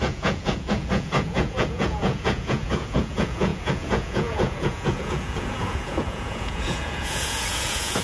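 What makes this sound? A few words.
steam locomotive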